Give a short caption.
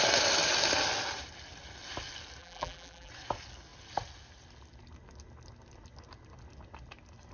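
Food sizzling in a frying pan as it is stirred, with a few sharp knocks of a utensil against the pan.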